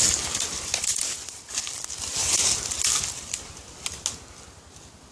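Rustling and scraping with scattered sharp clicks: handling noise from a phone taped to a stick as it is swung about. It dies away to a faint hush about four seconds in.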